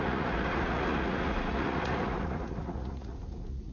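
A dull rushing noise over a low rumble, loudest in the first two seconds and fading away toward the end.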